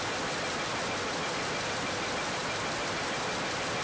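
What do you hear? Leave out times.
Industrial Jacquard loom running as it weaves a tapestry, heard as a steady, even rush of noise with no separate beats.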